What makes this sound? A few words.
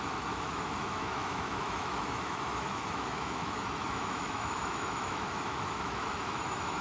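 jet engine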